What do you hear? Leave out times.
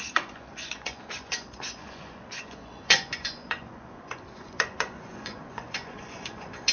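Steel wrench clinking and knocking against bolts and metal parts as it is fitted and worked.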